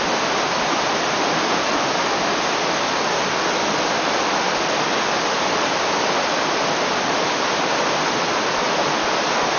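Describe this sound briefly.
Steady rushing of a fast river current: an even, unbroken hiss of flowing water.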